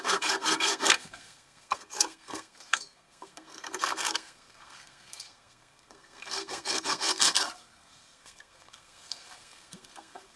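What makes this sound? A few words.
saw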